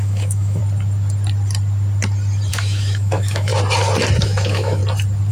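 Scattered small clicks and faint rustling from wires and parts being handled on an amplifier board, over a steady low hum.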